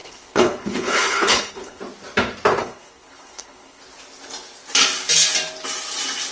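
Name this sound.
ladle and pot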